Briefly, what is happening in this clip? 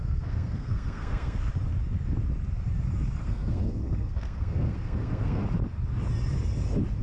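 Wind buffeting the camera microphone on a fast mountain bike descent, over the rumble of knobby tyres on a loose dirt trail and small clicks and rattles from the bike.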